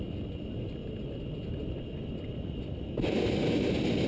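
Hot air balloon's propane burner firing overhead: a loud, steady rush of noise that starts suddenly about three seconds in, over a low rumbling background.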